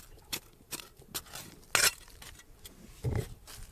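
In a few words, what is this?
rocks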